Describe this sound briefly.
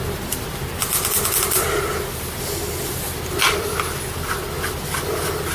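Small sharp clicks from handling a vape tank and box mod (Smok Morph 219 with its TF tank) as the tank is fitted onto the mod.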